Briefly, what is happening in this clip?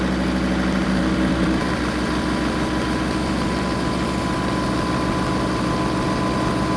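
Kubota M5700 tractor's diesel engine idling steadily just after being started. It is run so the freshly refilled hydraulic fluid circulates and trapped air is purged.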